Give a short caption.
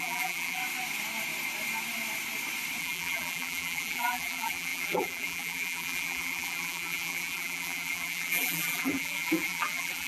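Vertical band sawmill running steadily with a high, even hiss. A few sharp wooden knocks come at intervals as timber slabs and planks are handled and dropped.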